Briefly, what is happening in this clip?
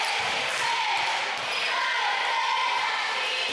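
Basketball bouncing a few times on a hardwood gym floor as a player dribbles before a free throw, with the chatter of a gym crowd throughout.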